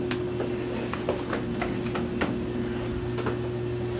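Small irregular pops and ticks, a few a second, from hydrogen bubbles of a homemade water-electrolysis cell igniting as they reach the small flame on the hose end, over a steady low hum.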